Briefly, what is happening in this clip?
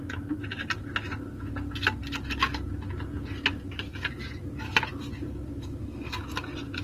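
Scattered small plastic clicks and taps as the circuit board and casing of a Siemens Landis termination module are handled and the board is pushed back into the casing, over a faint steady hum.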